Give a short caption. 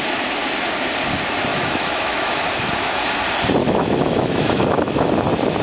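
ČD class 743 electric locomotive running with a train on the Tanvald–Kořenov rack line.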